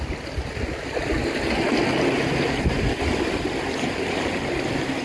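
Sea washing against the rocks, a steady rushing that swells a little after a couple of seconds, with a single sharp knock about two and a half seconds in.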